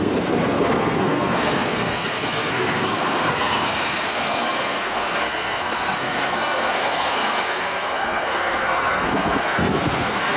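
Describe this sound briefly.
Freight train of container and trailer wagons behind an electric locomotive passing close by at speed: a loud, steady noise of wheels on rail.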